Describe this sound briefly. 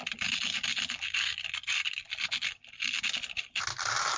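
A 5x5 Rubik's cube being turned quickly by hand: a dense run of clicking and scraping as the layers rotate.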